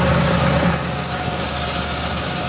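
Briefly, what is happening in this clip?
Engine-driven circular saw bench running steadily while a log is ripped into boards.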